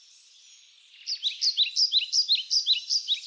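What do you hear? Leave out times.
Songbirds chirping.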